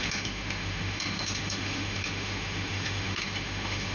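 Spoons and forks clinking and scraping on plates as several people eat: about eight short, sharp clinks, several close together between one and two seconds in, over a steady low hum.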